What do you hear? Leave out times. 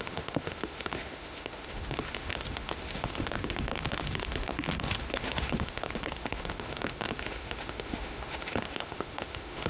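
Active lava flow crackling.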